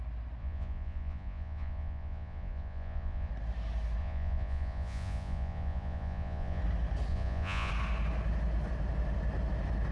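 A freight train led by GE ES44DC and ES44AC-H diesel locomotives approaching, their engines giving a deep steady rumble that grows louder about six and a half seconds in. Two short hisses are heard, a fainter one about three and a half seconds in and a louder one about seven and a half seconds in.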